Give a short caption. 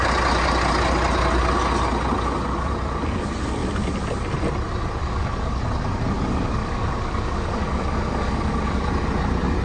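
Scania P114's 11-litre six-cylinder diesel engine idling steadily.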